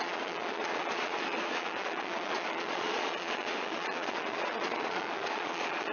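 New York City subway train moving along the track: a loud, steady rumble of steel wheels on rail, with a rapid run of clicks from the wheels passing over rail joints.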